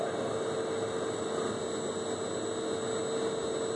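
Tote mixer running steadily as its shaft stirs viscous orange juice concentrate: a continuous mechanical hum with a steady mid-pitched tone and a faint high whine.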